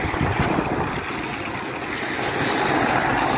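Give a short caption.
Wind buffeting the microphone: a rushing rumble that rises and falls.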